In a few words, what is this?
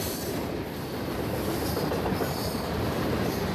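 freight train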